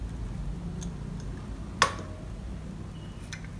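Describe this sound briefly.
Clicks and light taps of a hard black plastic film-cartridge case being handled and pulled apart.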